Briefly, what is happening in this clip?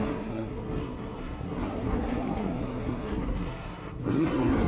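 Honda CRF450R's single-cylinder four-stroke engine, heard from on the bike, revving up and falling back again and again as the rider opens and closes the throttle around the track, with several louder swells of revs.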